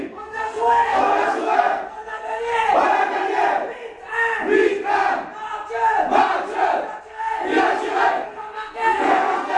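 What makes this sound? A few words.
group chant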